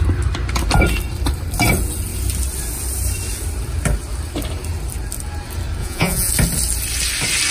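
Butter melting in a hot nonstick pan, starting to sizzle, with a silicone spatula pushing it around the pan. Two sharp knocks about one and two seconds in, then a few lighter taps, and the sizzle grows louder over the last couple of seconds.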